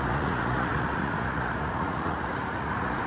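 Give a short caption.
Tatra T3SU two-car tram train running on steel rails, growing louder as it approaches.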